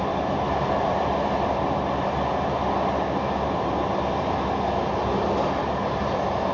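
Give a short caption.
SNCF express train running along electrified track, heard on board.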